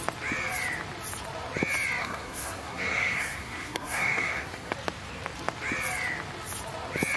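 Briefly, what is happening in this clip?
A donkey braying: a long run of quick, rasping hee-haw notes that slow and fall in pitch.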